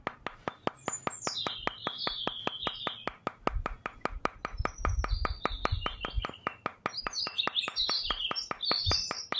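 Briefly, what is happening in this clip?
Small birds chirping and twittering throughout.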